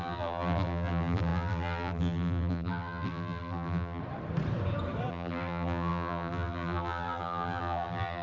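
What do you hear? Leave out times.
A basketball game in a large gym: a ball bouncing on the hardwood floor amid spectators' and players' voices echoing in the hall.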